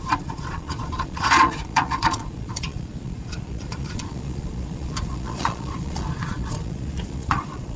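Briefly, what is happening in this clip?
Pliers clicking and knocking as they grip and twist a spark plug wire boot to break it free.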